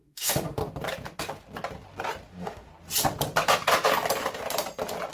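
Beyblade Burst spinning tops launched by ripcord into a plastic stadium, then clattering and rattling as they spin against the stadium floor and walls, with louder clashes in the middle.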